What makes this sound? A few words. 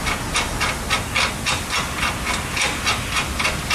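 lug nut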